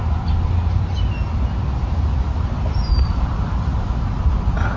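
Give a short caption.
Wind buffeting the microphone in a steady low rumble, with a few short, falling bird chirps now and then.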